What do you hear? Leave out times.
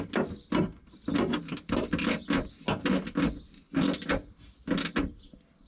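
Hand working inside a car's tailgate panel at the boot lid handle mounting: a dense, irregular run of clicks, knocks and rattles of metal and plastic parts.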